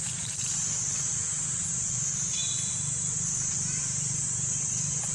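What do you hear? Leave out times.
Steady high-pitched insect chorus.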